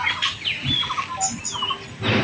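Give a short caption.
Birds chirping and calling in short notes.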